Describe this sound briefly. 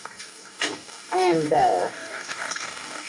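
Eggs frying in a pan with a steady faint sizzle, while a spatula scrapes and taps against the pan.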